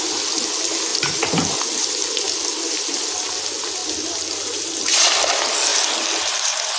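Sliced onions sizzling steadily in hot oil in a steel pan. The sizzle gets louder about four and a half seconds in, as ginger-garlic paste goes into the oil.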